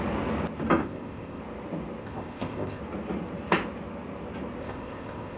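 Cut wooden boards knocking against each other and the plywood floor as they are set in place, two sharp knocks about a second in and just before four seconds, with lighter clacks between, over a steady low hum.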